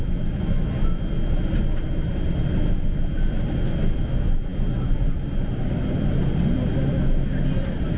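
Nova Bus LFS city bus running, heard from inside the cabin: a steady low engine and road rumble, with a thin steady high whine over it.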